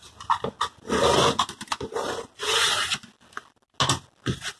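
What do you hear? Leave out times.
Rotary cutter slicing through layered cotton fabric along a ruler on a cutting mat, in several short rasping strokes.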